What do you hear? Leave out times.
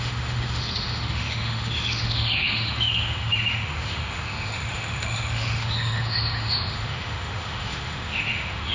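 Wild birds chirping and calling outdoors: many short, high notes from several birds throughout, over a steady low hum and a soft background hiss.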